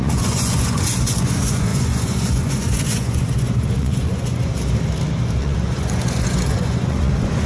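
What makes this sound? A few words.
road traffic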